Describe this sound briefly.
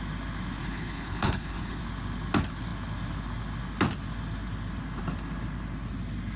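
Steady low drone of an idling engine, broken by sharp pops.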